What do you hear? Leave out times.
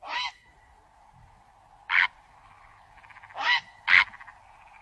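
Heron calls played as a hunting lure.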